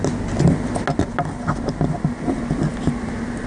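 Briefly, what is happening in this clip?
Clicks and knocks from a plastic Stormfly dragon figure being handled and its posable wings moved.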